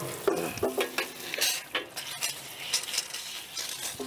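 Garden-hose spray nozzle hissing as it rinses a brake caliper in a metal pot, with the caliper clinking and scraping against the pot again and again.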